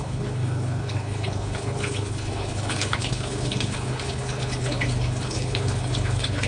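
Battered squid rings sizzling and crackling in hot oil in a frying pan as more pieces are dropped in, the crackling growing busier from about two and a half seconds in. Underneath runs the steady low hum of a lawn mower engine.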